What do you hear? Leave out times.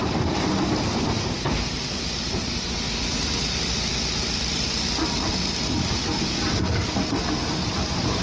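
Hyundai 215 excavator's diesel engine running steadily.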